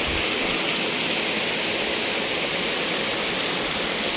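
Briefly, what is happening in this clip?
Small waterfall cascades spilling over rock ledges into a pool, with a shallow stream running over rocks: a steady, even rush of falling and flowing water.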